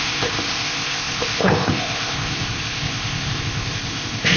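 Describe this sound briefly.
Kitchen cooking sounds.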